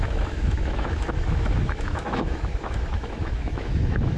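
Mountain bike rolling fast down a stony dirt track: tyres crunching over loose gravel and the bike rattling with frequent small knocks, over a steady low rumble of wind on the microphone.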